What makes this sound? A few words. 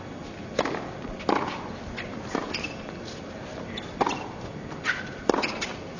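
tennis ball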